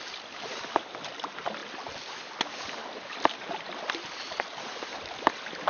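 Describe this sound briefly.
River water rushing and splashing around an inflatable packraft being paddled downstream, with frequent short, sharp splashes and wind buffeting the microphone.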